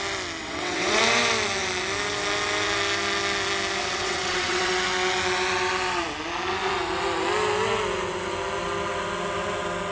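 DJI Mavic Pro Platinum quadcopter's propellers whining as it comes down to land. The pitch dips and climbs back twice, about a second in and again about six seconds in, as the motors change speed.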